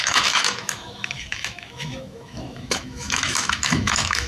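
Melissa & Doug pattern blocks clicking against each other and scraping on a laminated sheet as they are picked up and set in place: a quick flurry of clicks at the start, a single click in the middle, and another flurry from about three seconds in.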